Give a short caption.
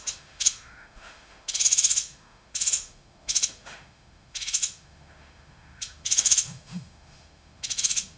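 Yuhina singing in a cage.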